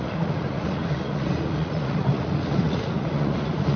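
Freight train hauled by a DE1 electric locomotive approaching: a steady low rumble of the locomotive and tank cars rolling, growing slightly louder.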